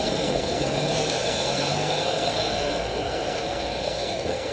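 A vehicle engine idling steadily, with no revving.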